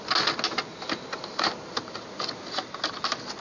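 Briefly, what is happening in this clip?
Plastic back cover of an HP Envy Rove 20 all-in-one being pried off with plastic tools: a run of irregular clicks and snaps as the cover's clips let go one by one.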